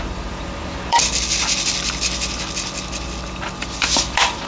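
Wooden spoon knocking against a frying pan and a ceramic pot as stir-fried cabbage and bacon is scraped into the pot: one sharp knock about a second in followed by a short rustling scrape, then a few quick sharp knocks near the end.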